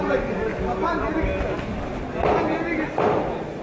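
Boxing gloves landing three sharp punches, about three-quarters of a second apart, in the second half. They sound over a steady background of shouting voices from the crowd and corners, with hall echo.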